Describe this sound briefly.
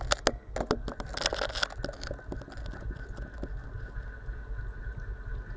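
Continuous crackling and scraping with many sharp clicks: a keychain camera rubbing and knocking along the inside of a 4-inch PVC well casing as it is lowered down the well on its line.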